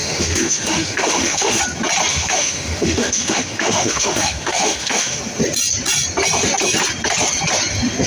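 Passenger coaches of the Tista Express, a Bangladesh Railway intercity train, rolling past close by, their wheels clattering on the rails in a fast, continuous run of knocks.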